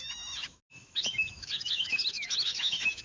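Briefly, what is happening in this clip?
A dense, mixed chorus of small songbirds, bulbuls and flycatchers, chirping and twittering rapidly over one another, as in a looped bird-lure (pikat) recording.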